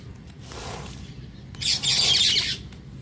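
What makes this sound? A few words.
scrubbing brush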